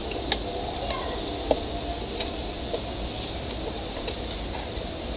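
Scattered light clicks and ticks of a metal pry tool working at the seam of a plastic portable speaker's housing, over a steady low hum.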